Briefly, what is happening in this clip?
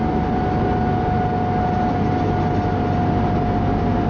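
A 1994 TMC RTS transit bus with a Detroit Diesel Series 50 engine and Allison transmission under way, heard from inside the passenger cabin.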